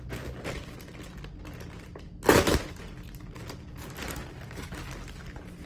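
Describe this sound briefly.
Thin plastic mailer bag and inner plastic wrapping crinkling and rustling as they are handled and torn open by hand, with a few sharp, louder crackles.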